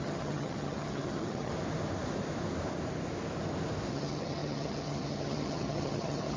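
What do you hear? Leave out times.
Montreal metro train with rubber-tyred cars running through the tunnel, heard from inside the car as a loud, steady rumble and rush.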